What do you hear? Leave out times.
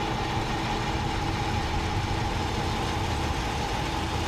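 Dodge Challenger's Hemi V8 idling steadily.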